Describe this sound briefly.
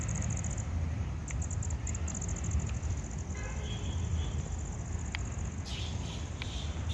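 Steady low background rumble.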